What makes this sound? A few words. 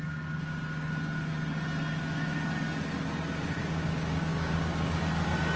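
tractor engine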